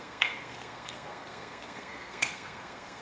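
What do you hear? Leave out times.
Capybara biting and chewing watermelon.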